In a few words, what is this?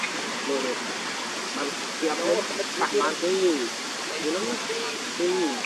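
ambient noise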